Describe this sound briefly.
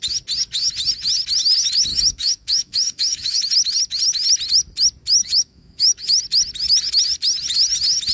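A brood of munia nestlings begging at the nest while the parent feeds them: a continuous chorus of rapid, high, thin chirps, broken by a few brief pauses.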